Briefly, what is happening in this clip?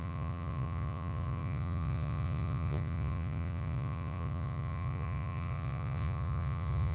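Electric pump of a homemade biodiesel processor running with a steady low hum while it mixes catalyst into the oil.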